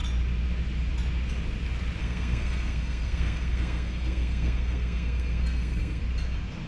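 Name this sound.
wind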